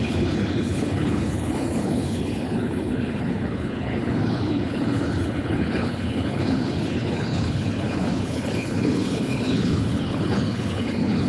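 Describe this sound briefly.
BNSF double-stack intermodal freight train passing at speed.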